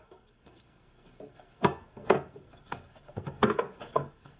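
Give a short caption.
Irregular plastic clicks, knocks and rubbing as an LED headlight bulb and its wiring are worked into the socket at the back of a headlight housing.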